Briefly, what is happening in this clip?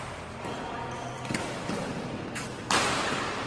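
Badminton rackets striking a shuttlecock in a doubles rally: about half a dozen sharp smacks at uneven intervals, echoing in a large sports hall.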